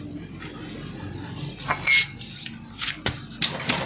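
Hands squeezing and pressing a motorcycle rear tyre's sidewalls to loosen the bead from the rim: scattered light knocks and clicks, with a short high squeak about two seconds in.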